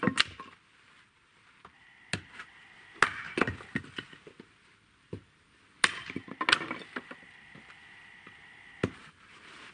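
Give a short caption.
Axe chopping and splitting firewood.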